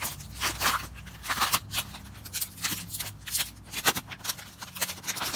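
Clear plastic blister packaging crinkling and tearing as a hand tool is pulled out of its card backing: a run of irregular sharp crackles.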